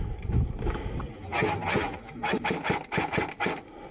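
Airsoft electric rifle (SCAR-L AEG) firing a quick string of semi-auto shots from inside a plywood bunker: about ten sharp cracks in two seconds, after a second or so of rustling movement.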